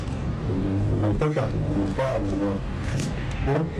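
A man speaking through a microphone over a public-address system, with a steady low rumble underneath.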